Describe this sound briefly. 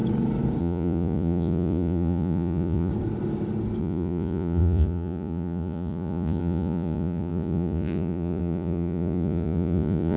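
Car engine and road noise heard inside the cabin at highway speed.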